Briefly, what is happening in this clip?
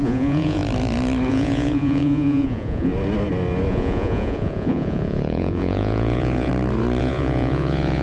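Two-stroke single of a Suzuki RM250 dirt bike running under load through snow, the revs rising and falling with throttle and gear changes.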